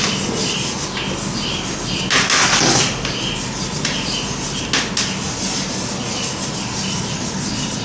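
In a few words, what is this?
writing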